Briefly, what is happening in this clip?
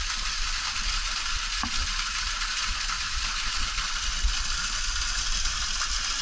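Water falling and dripping at a partly frozen waterfall under icicles.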